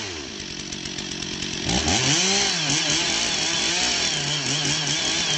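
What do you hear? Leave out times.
Gas chainsaw cutting into the base of a large tree trunk, running at full throttle and sagging in pitch as it bites into the wood.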